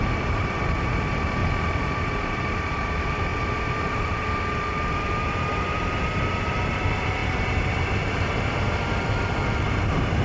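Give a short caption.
Motorcycle at road speed: a steady engine drone with heavy wind rumble on the microphone.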